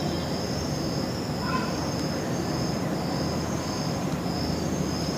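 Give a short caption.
Crickets trilling faintly and steadily, a high, finely pulsing chirr that runs without a break, over low room hiss.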